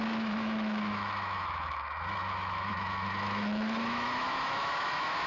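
Suzuki Inazuma 750's inline-four engine pulling hard under way: its note climbs, breaks briefly about two seconds in as the next gear goes in, then climbs again. The engine is running on freshly adjusted carburettors.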